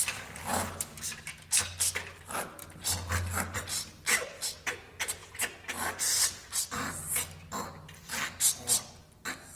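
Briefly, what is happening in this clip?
Amplified scratching, crackling and buzzy rubbing noises from coins scraped across almglocken, mixed with paper being crumpled, over a low buzz that comes and goes.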